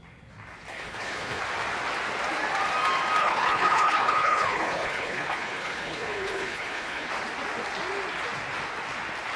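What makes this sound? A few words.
applause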